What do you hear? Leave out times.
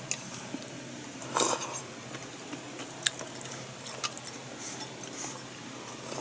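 Eating sounds: sips of miso soup from a wooden bowl and chewing, among scattered light clicks and knocks of tableware.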